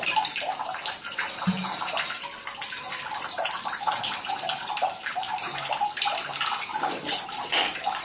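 Light clicks and taps of plastic PPR pipe fittings being handled against a socket fusion welder's heating dies, over a faint steady hiss, with one sharper click near the end.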